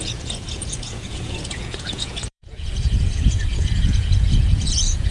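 Scattered bird chirps. The sound cuts out briefly about two seconds in, and after that a low rumble sits under the chirps.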